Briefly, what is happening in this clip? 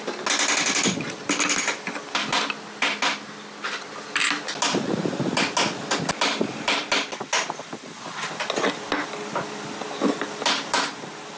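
Wood and hand tools being handled on a workbench: a string of sharp, irregular clicks and knocks.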